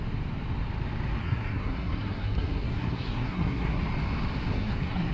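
Vespa Sprint S scooter's single-cylinder four-stroke engine running steadily at low speed, mixed with the surrounding noise of dense city traffic.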